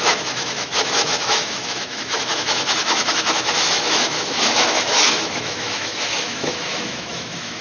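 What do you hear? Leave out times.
Glaze applicator pad and cheesecloth rubbing and dragging across a painted wall in a run of quick, irregular scrubbing strokes.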